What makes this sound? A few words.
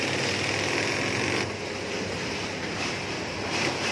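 sewing machine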